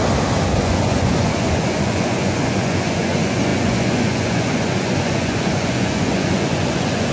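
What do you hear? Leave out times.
Small river waterfall, water rushing steadily over the drop in an even, unbroken noise.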